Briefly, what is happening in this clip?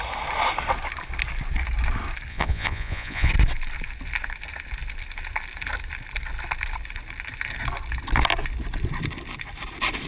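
Muffled underwater noise picked up by a camera in a waterproof housing while a spearfishing diver moves with his speargun.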